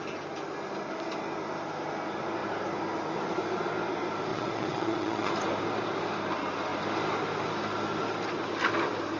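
Heavy demolition machinery's engine running steadily, with a couple of short knocks about five and eight and a half seconds in.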